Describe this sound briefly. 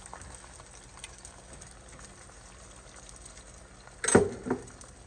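Beaten eggs frying in a preheated pan, a steady soft sizzle with small pops.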